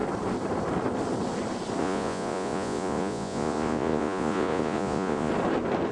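Strong wind buffeting the microphone: a loud, steady rush of noise with no breaks.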